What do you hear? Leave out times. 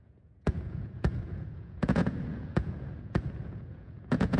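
Daytime fireworks shells bursting overhead in quick succession.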